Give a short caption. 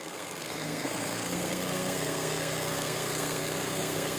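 Sewing machine stitching free-hand embroidery at speed.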